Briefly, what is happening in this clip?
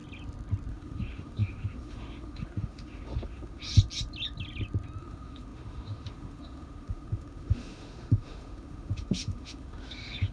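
Irregular soft thumps of a hand tapping on a towel-covered table and a caique hopping about on it during play, with clusters of short high chirps from the caique.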